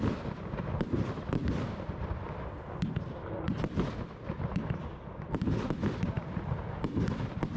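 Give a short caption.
Aerial fireworks.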